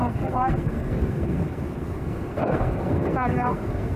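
A steady wash of wind and surf noise, with brief indistinct voices near the start and again near the end, and one short thump a little past the middle.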